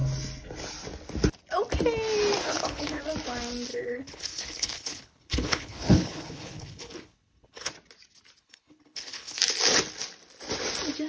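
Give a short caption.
A cardboard shipping box being opened by hand: packing tape tearing, cardboard flaps scraping and rustling.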